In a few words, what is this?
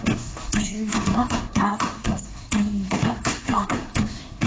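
singing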